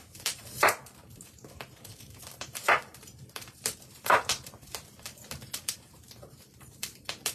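Knife cutting raw potatoes held in the hand, pieces falling onto a wooden table: irregular sharp cuts and taps, three of them louder, about a second and a half, two and a half and four seconds in.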